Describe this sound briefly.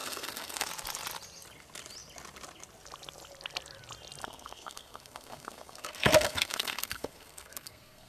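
Thick vermicelli payesh poured from a cooking pan into a steel bowl.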